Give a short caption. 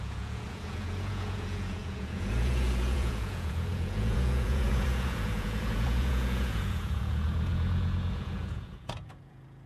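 A motor vehicle's engine running.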